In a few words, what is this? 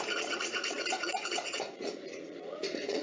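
metal tapping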